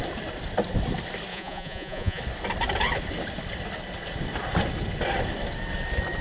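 Wind buffeting the microphone and waves slapping against a small aluminium boat, with a few knocks from gear in the boat, the sharpest about four and a half seconds in, as a gill net runs in over a net hauler.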